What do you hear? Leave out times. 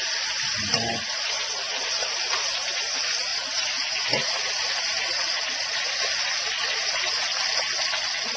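Tuna and tilapia pieces frying in hot oil in a pan: a steady, high sizzle, with a few light ticks.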